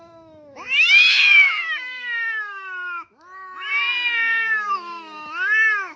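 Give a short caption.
Cats yowling at each other in a standoff.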